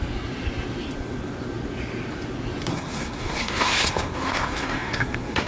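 Soft handling sounds: a brief rustle of paper sliding on a tabletop as the painted envelope is turned, with a few light clicks and taps in the second half.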